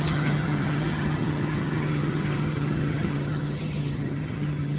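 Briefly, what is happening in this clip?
Tractor and forage harvester running steadily while chopping wheat for silage and blowing it into a trailer, the engine's steady drone and the chopper's hiss growing fainter as the machines move off.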